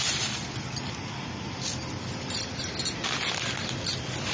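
Leaves and dry vine stems rustling as hands handle the plants, with bangles on the wrists clinking in a few short jingles, mostly in the second half.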